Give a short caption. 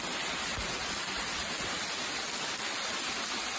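Steady rain falling on the dry leaf litter of a forest floor, with occasional sharp ticks of single drops.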